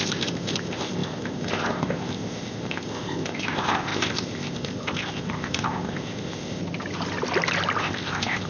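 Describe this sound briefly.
Kayak paddling: a double-bladed paddle dips and pulls through calm water, with irregular drips, small splashes and knocks. A steady low hum runs underneath.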